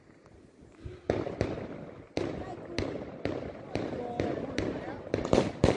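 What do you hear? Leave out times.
Multi-shot fireworks cake firing.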